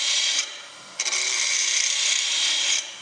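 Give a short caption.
Wood lathe spinning a small ash blank while a gouge cuts it in repeated short passes, each pass a hissing scrape of steel on wood, with the lathe running steadily between cuts.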